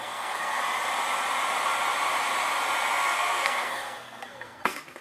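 Chicago Electric heat gun blowing hot air onto heat-shrink tubing over a soldered wire joint: a steady blowing rush with a faint whine that builds as it is switched on, runs for about four seconds, then winds down with a falling whine. A single knock follows near the end.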